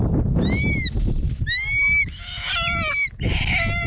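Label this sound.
eagle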